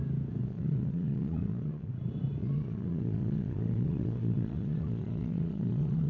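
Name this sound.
vehicle engine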